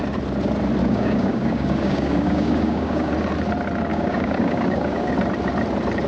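Tracked over-snow vehicle driving across sea ice, its engine running steadily.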